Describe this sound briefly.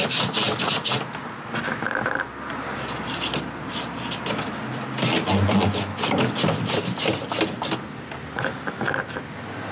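A paintbrush scrubbing paint onto a wooden dollhouse, in bursts of quick rubbing strokes with an occasional knock.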